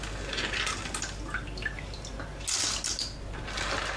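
Salted water dripping and splashing as a hand scoops tellinas (wedge clams) out of a bowl, with small clicks of the shells and a louder splash about two and a half seconds in.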